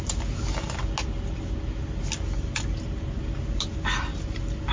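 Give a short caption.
Idling truck engine as a steady low rumble inside the cab, with scattered small clicks and rustles.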